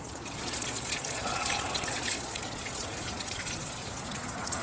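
Water running from a stone drinking-fountain spout, splashing into its stone basin and over hands held under the stream, with many small spatters.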